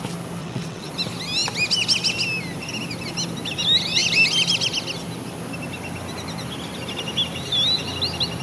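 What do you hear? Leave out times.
Small wild birds chirping in four quick bouts of short rising notes, over a steady low hum.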